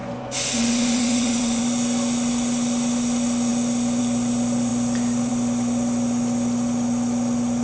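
L160 hydrogen welding system running with its torch lit: a steady hiss and a low hum come on abruptly about half a second in and hold evenly.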